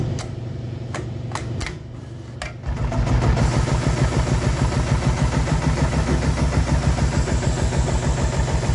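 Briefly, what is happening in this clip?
Industrial pattern sewing machine stitching at speed in a fast, even rhythm.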